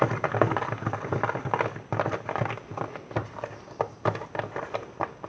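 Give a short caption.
Hands kneading and stretching fluffy glue-and-shaving-foam slime in a plastic tub.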